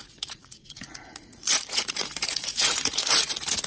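A foil trading-card pack wrapper being torn open and crinkled by hand: little at first, then a sharp rip under two seconds in, followed by steady crackling and crinkling as the wrapper is peeled back.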